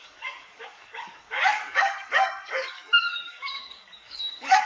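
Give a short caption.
A dog barking in two quick runs of about four barks each, with fainter barks around them and a few thin whining tones between the runs.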